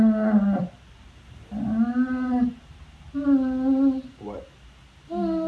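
Basset hound whining in long, low, steady-pitched moans, each about a second long with short pauses, and one brief rising whine between them: an attention-seeking whine from a dog that wants still more cuddling.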